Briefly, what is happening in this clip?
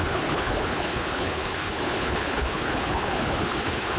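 Very heavy monsoon rain pouring down: a dense, steady hiss of falling water.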